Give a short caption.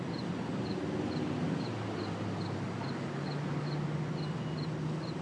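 Steady outdoor background noise.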